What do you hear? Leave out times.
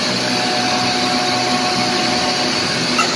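Bandsaw running and cutting a curve through the edge of a wooden window sash, a steady whir of motor and blade with the sound of the cut rising and falling as the piece is fed.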